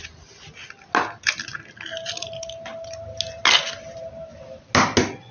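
A few sharp, separate taps and clicks as eggs are cracked and opened into a plastic mixing bowl of margarine, with a fork knocking in the bowl. Two of the taps come close together near the end, and a faint steady tone sounds in the middle.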